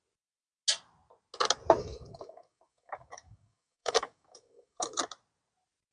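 Short clicks and rattles of metal wire terminals and battery-post hardware being handled as the ground and positive wires are disconnected from the camper batteries, in several brief clusters, with one sharp click at the very end.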